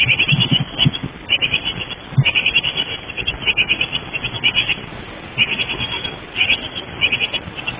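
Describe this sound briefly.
A brood of Japanese tit nestlings, about 16 days old, giving begging calls: repeated bursts of rapid high chirping, with soft bumps of the chicks moving in the nest box.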